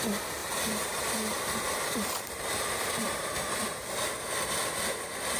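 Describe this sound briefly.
A smoke grenade burning on the ground.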